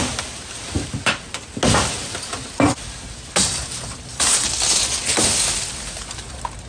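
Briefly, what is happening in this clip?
A blade chopping into the green limbs of a fallen tree.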